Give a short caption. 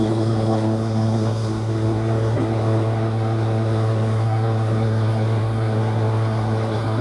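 Heavy diesel trucks running past.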